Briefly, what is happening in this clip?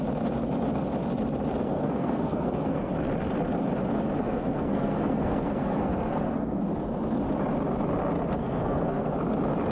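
Steady rolling rumble of an unpowered downhill gravity kart's wheels on a concrete track, heard from the rider's seat.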